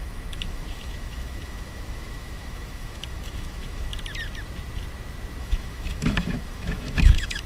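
Sparrows pecking and scratching at seed on a wooden feeder table: light, scattered taps and rustles, with a few faint high chirps. A louder scuffle and thump comes about seven seconds in.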